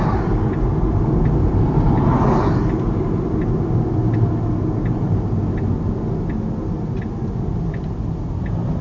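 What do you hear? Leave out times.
Road and tyre noise heard inside a Tesla Model 3 Performance's cabin: a low steady rumble that fades as the car slows for a turn.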